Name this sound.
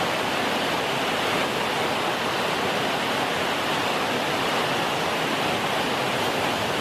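hiss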